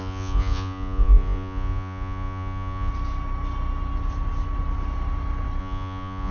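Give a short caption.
MAN Lion's City Hybrid city bus running, heard from the front door: a steady high whine over a low rumble.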